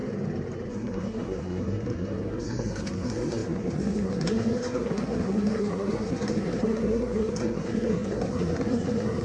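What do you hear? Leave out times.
Tractor engine running steadily under load while ploughing, with scattered clicks and rattles from the reversible plough working through the soil.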